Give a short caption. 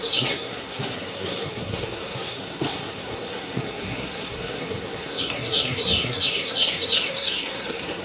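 Honeybees humming steadily around an open hive.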